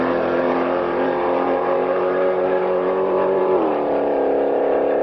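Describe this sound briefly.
Drag race launch: a Nissan GT-R and another performance car accelerate hard from the line, engine pitch climbing through each gear and dropping at three upshifts. The sound cuts off abruptly.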